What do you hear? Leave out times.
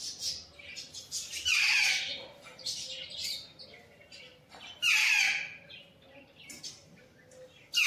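Pet parrot squawking.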